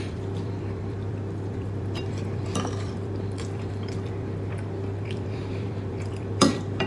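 A metal spoon clinking against a glass serving bowl of mung bean stew and the dishes. There are a few light clinks, then a sharp clink about six and a half seconds in followed by a smaller one, over a steady low hum.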